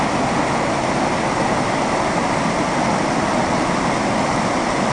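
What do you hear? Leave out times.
Stream water rushing and splashing steadily over a small weir of bamboo stakes and rocks, the weir overflowing with high water.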